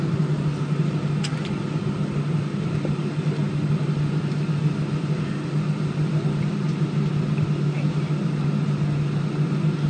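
Boeing 777-200's jet engines at idle thrust while the airliner taxis, heard from inside the cabin as a steady low drone with a faint hiss above it. A single light click sounds about one and a half seconds in.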